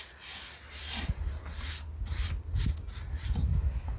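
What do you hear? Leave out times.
A rag rubbed back and forth along charred wooden strips in irregular strokes, wiping on a turpentine, tar and varnish mixture to waterproof the wood.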